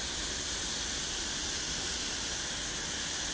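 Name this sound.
rapids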